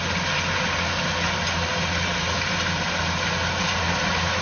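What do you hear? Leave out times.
Kubota DC-95 rice combine harvester's diesel engine and threshing machinery running steadily as it cuts rice, growing slowly louder as the machine comes closer.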